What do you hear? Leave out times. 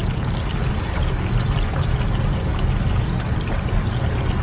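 Water pouring steadily from a lemonade pitcher into a humidifier's water tank, one unbroken pour.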